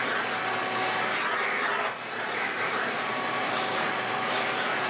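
Ridgid WD1450 wet/dry shop vacuum running steadily, its floor nozzle sucking air as it is pushed over carpet. The sound drops briefly about two seconds in.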